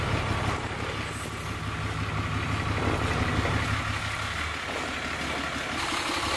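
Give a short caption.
Ram 3500 pickup truck's engine running as the truck rolls slowly past at low speed.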